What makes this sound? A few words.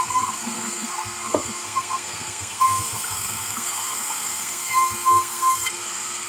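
sawmill saw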